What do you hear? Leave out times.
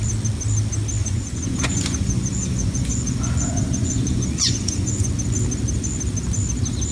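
Pond-side outdoor ambience.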